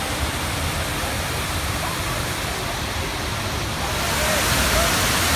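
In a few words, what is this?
fountain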